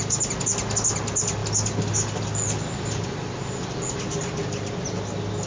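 Honey bees buzzing as a steady low hum around a newly stocked hive. Over it comes a rapid run of short, high squeaky chirps that starts suddenly, is dense for about three seconds and then thins out.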